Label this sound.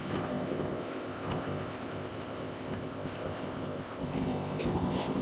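sea waves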